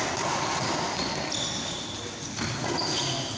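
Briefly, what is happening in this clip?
Badminton rally.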